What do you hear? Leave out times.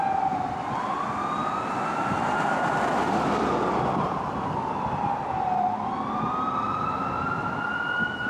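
Fire engine siren wailing on a 2020 Spartan MetroStar pumper.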